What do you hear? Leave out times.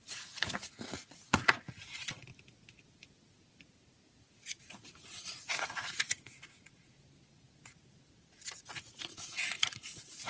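A plastic CD jewel case being handled and opened: scattered sharp clicks and taps of the plastic case.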